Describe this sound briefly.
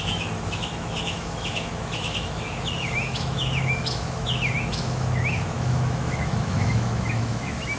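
Backyard songbirds chirping and singing.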